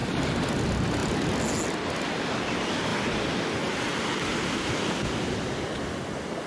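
Shore waves washing in and draining back, a steady rush, with wind on the microphone.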